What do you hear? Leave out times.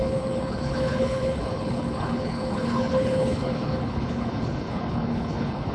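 Taiwan High Speed Rail 700T train pulling slowly into an underground station platform. The rumble of the train running is overlaid with a steady whine.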